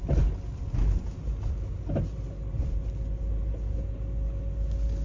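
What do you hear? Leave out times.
Car in motion heard from inside the cabin: a steady low rumble of engine and road noise.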